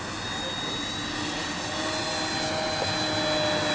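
3D-printed radio-controlled model airplane flying past: a steady propeller whine that grows louder toward the end and dips slightly in pitch as it passes.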